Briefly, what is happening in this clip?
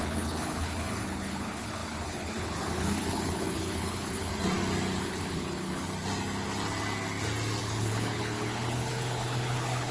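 Orange farm tractor's diesel engine working hard under full load as it drags a pulling sled.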